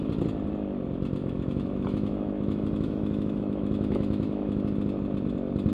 heiligenhaus, angerweg, motorsäge
motorsäge bei der beseitigung von sturmschäden im frühjahr 07
soundmap: nrw
project: social ambiences/ listen to the people - in & outdoor nearfield recordings